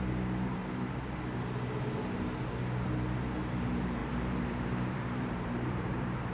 Düsseltal, Düsseldorf, Deutschland - Düsseldorf. Ice Stadium, Ice machine
Inside the old Ice Stadium of Duesseldorf. The sound of the ice machine driving on the ice cleaning the ice surface. In the background the street traffic from the nearby street.
This recording is part of the exhibition project - sonic states
soundmap nrw -topographic field recordings, social ambiences and art places